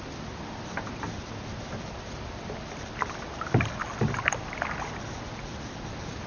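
Double-bladed kayak paddle strokes, the blades dipping and splashing in the water. Most of the splashes come in the middle, with two dull knocks about three and a half seconds in.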